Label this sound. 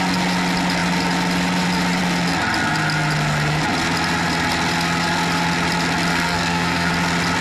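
quad engine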